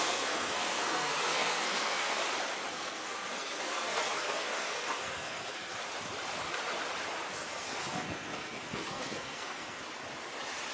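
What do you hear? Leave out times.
Sea waves washing and wind buffeting the microphone.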